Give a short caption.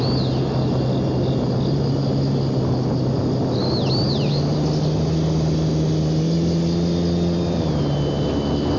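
Electric motor and propeller of a homemade FT Simple Cub RC airplane in flight, a steady buzzing drone that steps down and back up in pitch several times as the throttle is changed.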